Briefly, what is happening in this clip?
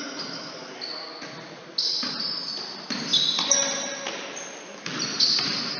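A basketball game on a wooden sports-hall court: a ball bouncing and feet on the floor, with players' unintelligible shouts echoing in the hall.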